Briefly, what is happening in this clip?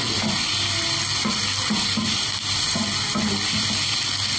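Fried chicken pieces scraped off a plate into a frying pan of sizzling onion, capsicum and carrot, with a few loud knocks and scrapes.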